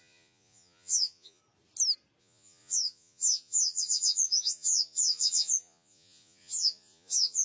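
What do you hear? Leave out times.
White-eye (pleci) singing.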